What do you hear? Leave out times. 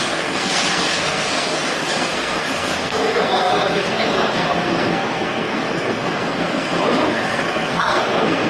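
Steady running noise of compressed-air and paint-booth equipment during spray painting.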